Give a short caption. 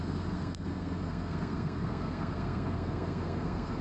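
Ford Thunderbird Super Coupe's supercharged 3.8 V6 idling steadily.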